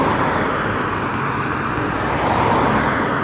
Lyons Rd, Austin, TX, USA - Springdale Rd Bridge
Daytime recording of the Springdale Rd Bridge. Mic facing East (away from road). I was surprised how busy it was at this time of day. I also didn't notice the humming pitch until I listened back.
Texas, United States of America, 4 November 2019